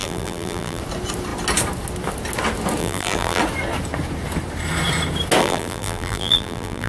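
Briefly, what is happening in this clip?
Steel tongs and rods clanking and scraping against a heavy red-hot steel slab as it is gripped, lifted and set down.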